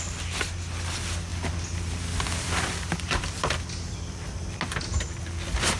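Footsteps and scuffs of a person climbing up into a camper trailer doorway onto a debris-littered floor, with a few sharp knocks about three and four and a half seconds in.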